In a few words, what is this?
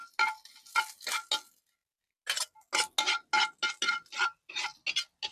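spatula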